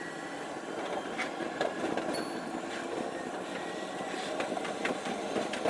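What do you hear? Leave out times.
Electric train heard from inside the cab, running with a steady rumble and faint humming tones that grow louder as it picks up speed.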